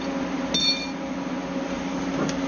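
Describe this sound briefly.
Hand-tool work under a vehicle.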